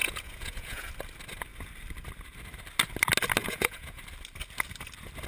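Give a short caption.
Mountain bike descending a rough dirt trail: a steady rumble of tyres on the ground and wind rushing on the microphone, broken by sharp knocks and rattles of the bike over bumps.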